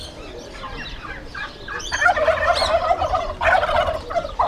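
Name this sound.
macaw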